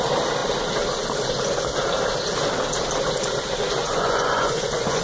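Steady faint sizzle of turkey tenders frying in canola and olive oil, with a soft swell about four seconds in as a fork works through the flour coating.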